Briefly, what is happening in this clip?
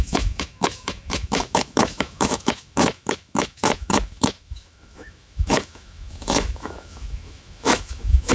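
Knife slicing red onion against a plastic cutting board.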